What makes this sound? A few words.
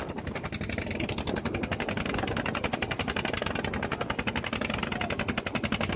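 boat engine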